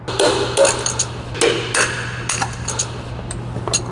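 Irregular sharp metal knocks and clinks, about a dozen, from tools and engine parts as pistons and connecting rods are taken out of a stripped engine block.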